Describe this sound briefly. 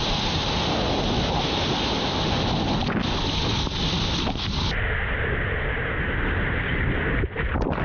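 Wind buffeting and the rush and splash of seawater and whitewater on a surfboard-mounted action camera's microphone.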